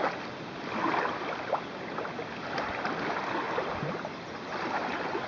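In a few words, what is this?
lake waves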